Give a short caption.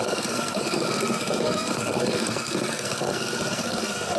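Electric hand mixer running steadily with a constant whine as it beats cupcake batter.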